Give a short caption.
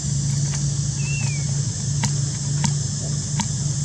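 Steady high-pitched buzz of insects.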